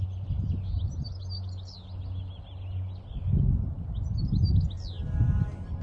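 European goldfinch singing: short phrases of quick, high chirps and twittering trills. Under them runs a low rumble that turns gusty about three and a half seconds in.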